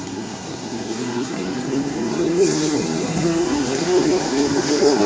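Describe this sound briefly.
Southern electric multiple-unit train pulling away from a station platform, its traction motors' whine climbing in pitch and growing louder as it accelerates.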